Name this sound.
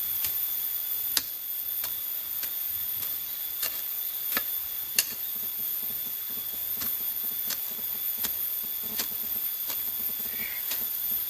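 hoe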